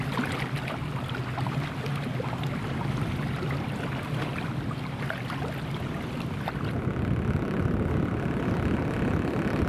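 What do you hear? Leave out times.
Turboprop engines of several Air Tractor AT-802 Fire Boss water-scooping air tankers droning as they skim the lake and climb away.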